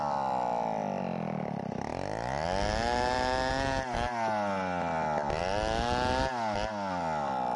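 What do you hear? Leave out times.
Stihl 070 two-stroke chainsaw ripping lengthwise through a log to cut boards.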